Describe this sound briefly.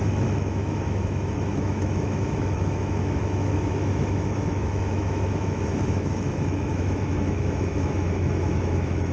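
Triumph Tiger Explorer XRx motorcycle's three-cylinder engine running steadily at road speed, heard together with riding noise from an on-bike camera. The engine note drifts slowly up and down in pitch as the speed changes.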